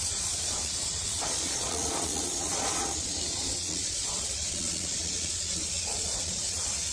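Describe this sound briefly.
Compressed-air spray gun hissing steadily as it sprays rubberised anti-rust underbody coating.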